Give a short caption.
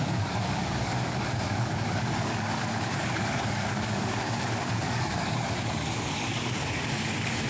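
Small motorcycle engine running steadily at low speed, with an even hiss of noise over it.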